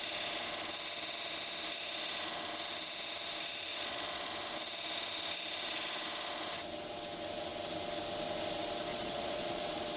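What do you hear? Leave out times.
Myford ML7 lathe starting up and running, turning a diamond cup wheel that grinds the point of a small drill held in a collet against its face. The pitch rises as the spindle spins up.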